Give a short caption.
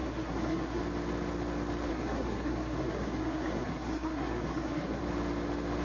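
A large engine running steadily.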